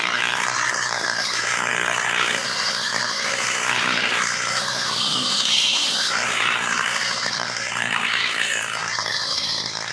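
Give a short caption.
John Deere 5210 diesel tractor engine labouring under heavy load as it drags a disc harrow through ploughed soil.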